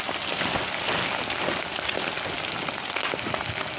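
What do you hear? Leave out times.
Halved boiled eggs frying in hot oil with turmeric in a kadhai: a steady sizzle with many small scattered pops and crackles.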